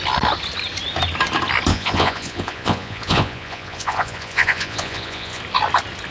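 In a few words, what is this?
water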